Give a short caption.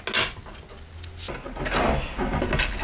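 Scattered clicks and taps of hand work.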